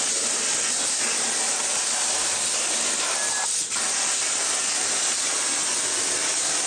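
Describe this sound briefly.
Torchmate CNC plasma torch cutting quarter-inch steel plate at 45 amps: a loud, steady hiss.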